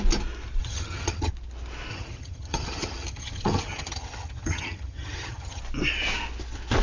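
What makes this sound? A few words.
handling noise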